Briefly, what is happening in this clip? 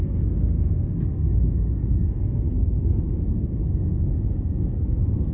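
Cabin noise of a JetSMART Airbus A320-family airliner on its takeoff run and lift-off: the jet engines at takeoff thrust make a loud, steady low rumble.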